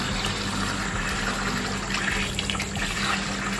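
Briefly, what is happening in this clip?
Lemon juice pouring in a steady stream, over a steady low hum.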